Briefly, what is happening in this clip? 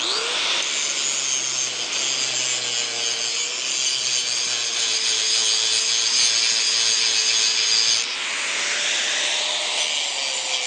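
Angle grinder grinding on the steel barrel of an excavator's hydraulic cylinder, taking off old weld around a fitting hole, with a steady motor whine under the grinding.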